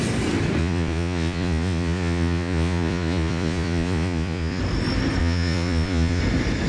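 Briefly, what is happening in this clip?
Loaded grain hopper wagons rolling steadily past, a continuous rumble of steel wheels on rail with clicking over the joints.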